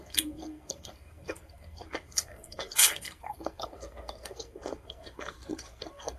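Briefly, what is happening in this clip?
Close-miked eating sounds: chewing fufu and leafy vegetable soup, with many short wet mouth clicks and smacks.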